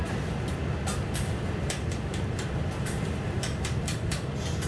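Metal spatulas chopping and scraping fried rice on a steel teppanyaki griddle: sharp metallic clicks and taps, irregular, about two or three a second, over a steady low rumble.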